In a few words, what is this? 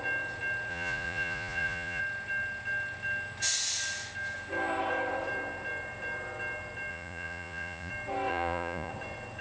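train horn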